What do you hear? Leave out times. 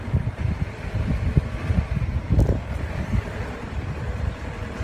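A 4x4 driving slowly over a rough, stony riverbed.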